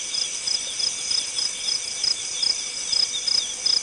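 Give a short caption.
Night chorus of insects, trilling steadily at several high pitches.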